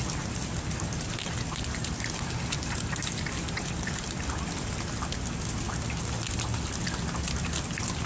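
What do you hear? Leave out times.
A cat chewing and crunching a freshly caught mouse, with irregular short wet clicks and crunches.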